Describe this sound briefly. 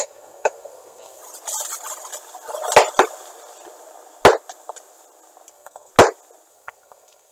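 Capacitors inside an overloaded, burning CRT television bursting with sharp bangs.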